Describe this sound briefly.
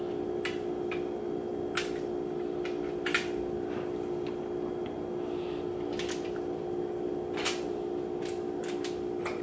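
Steady hum of a kitchen appliance, with scattered light clicks and knocks of off-camera kitchen work: utensils, bowls and cupboards being handled.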